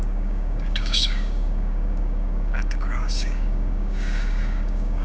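A few short whispered phrases over a steady low hum.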